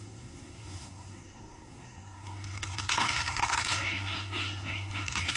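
African elephant moving through long grass and twigs, with crackling, rustling and snapping from about two and a half seconds in over a low steady hum.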